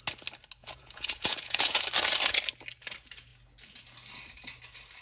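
A sealed plastic mini figure canister being opened by hand: a run of small plastic clicks and crackles, with a louder stretch of crinkling about one and a half seconds in, then quieter handling clicks.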